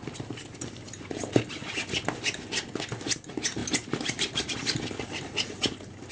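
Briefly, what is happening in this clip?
Puppies' paws and claws tapping and pattering on a hard surface close by, in irregular clicking steps.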